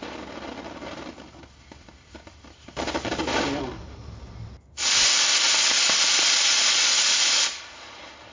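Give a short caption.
A solid-fuel model rocket engine built in a glass tube fires on a static stand.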